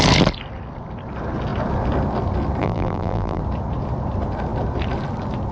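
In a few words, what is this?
water hose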